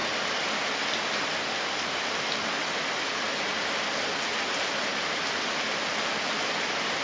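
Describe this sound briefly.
Heavy rain falling steadily on leafy trees, bushes and a wet dirt road: an even, unbroken hiss with no letup.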